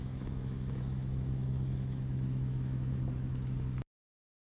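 A steady, unchanging engine hum over a noisy wash, which cuts off abruptly into complete silence about four seconds in.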